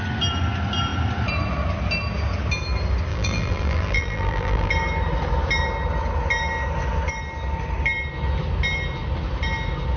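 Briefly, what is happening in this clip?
Norfolk Southern diesel freight train passing close by: locomotive rumble and horn.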